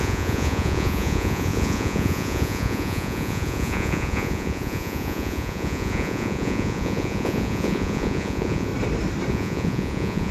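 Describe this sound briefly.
A slow-moving freight train of gondola cars rolling past on the rails.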